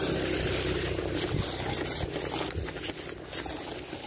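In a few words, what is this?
handling noise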